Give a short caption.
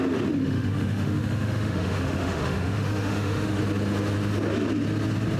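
Motorcycle engine running under way with wind rushing over the helmet microphone.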